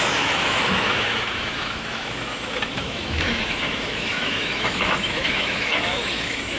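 A pack of 1/8 scale electric on-road RC racing cars running past, the noise of motors and tyres fading as they move off down the track, with a few short clicks about five to six seconds in.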